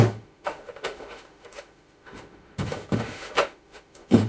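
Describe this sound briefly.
Foam packing and cardboard being handled as a boxed ceiling access point is lifted out.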